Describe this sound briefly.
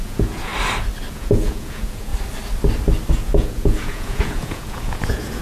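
Marker pen writing on a whiteboard: short, irregular rubbing strokes and light taps as words are written out.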